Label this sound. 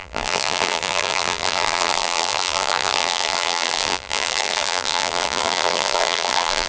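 packaging wrap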